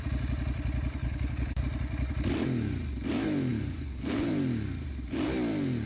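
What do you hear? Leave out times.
Ducati Monster S4R's Testastretta V-twin breathing through twin Termignoni carbon silencers: a steady idle.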